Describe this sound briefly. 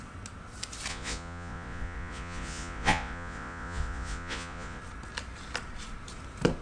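Trading cards being handled: scattered soft clicks and taps at irregular intervals as cards are flicked through a stack and set down.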